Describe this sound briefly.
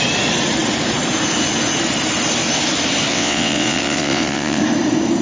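Homemade small jet turbine on an ice sled running with a high whine.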